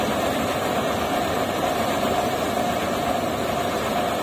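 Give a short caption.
HIND combine harvester at work in standing paddy, its engine and threshing machinery running with a steady, loud mechanical din. The din slowly fades as the machine moves away.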